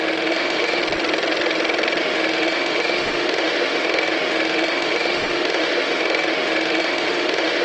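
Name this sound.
machine hum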